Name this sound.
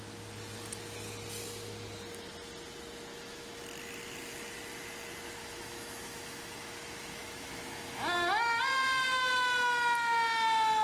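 siren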